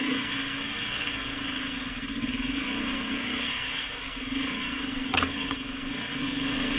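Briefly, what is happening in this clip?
Off-road motorcycle engine running at varying throttle, swelling and easing as it rides along.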